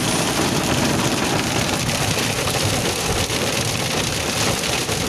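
Heavy rain pelting the car steadily, heard from inside the cabin: a dense, even hiss of drops with no break.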